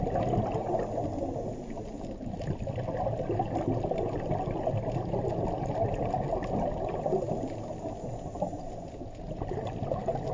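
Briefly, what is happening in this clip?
Muffled underwater bubbling and water rumble heard through an action camera's waterproof housing, from scuba divers' exhaled regulator bubbles.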